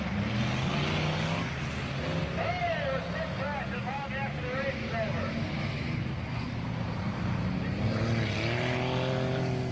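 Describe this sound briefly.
Several dirt-track race cars' engines revving together, their pitch repeatedly rising and falling as the cars accelerate and lift around the oval.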